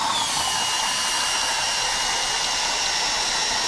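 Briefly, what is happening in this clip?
Milwaukee M18 Fuel cordless drill spinning an ice auger to bore a hole through lake ice. A few handling clicks come first.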